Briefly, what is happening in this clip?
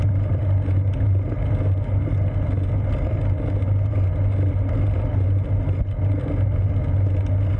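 A steady, loud low rumble of wind and road vibration, picked up by a seat-post-mounted GoPro Hero 2 in its housing as the bicycle rolls along pavement.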